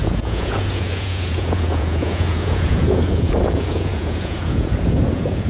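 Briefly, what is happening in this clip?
Wind buffeting the microphone over sea waves, filmed from a boat on open water, with the boat's engine giving a steady low drone underneath.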